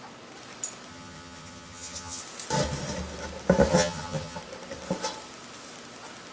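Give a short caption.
Computer mouse being handled and clicked on a desk: a few scattered faint clicks.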